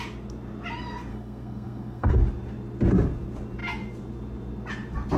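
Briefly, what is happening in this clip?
A cat meowing a few short times over a steady low hum.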